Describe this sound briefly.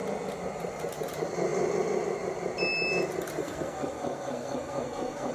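Tamiya King Hauler RC dump truck's simulated diesel engine sound from its sound unit, idling and revving up and down in pitch several times as the truck drives.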